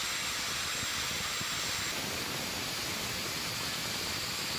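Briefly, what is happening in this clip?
Power tool spinning a buffing wheel against the brass butt cap of a kukri's wooden handle, polishing the metal.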